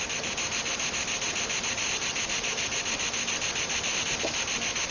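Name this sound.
static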